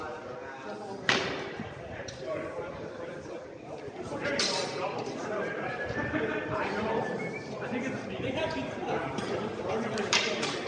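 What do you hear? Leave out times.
Singlestick sparring.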